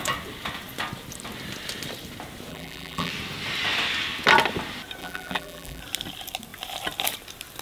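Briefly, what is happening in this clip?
A rooster crowing, with short clucks from chickens, among scattered light clicks and knocks.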